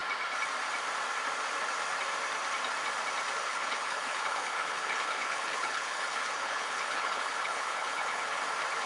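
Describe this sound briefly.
Homemade metal-turning lathe running steadily under power, the chuck spinning a metal shaft while the cutter takes a pass along it, with a steady machine whine and cutting hiss.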